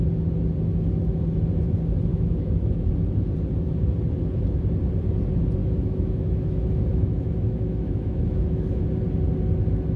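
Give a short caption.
Jet airliner cabin noise at a window seat over the wing during descent: a steady rumble of engines and airflow with a steady low hum.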